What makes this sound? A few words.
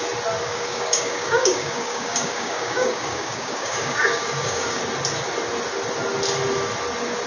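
dental instruments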